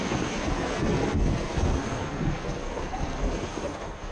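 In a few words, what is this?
river water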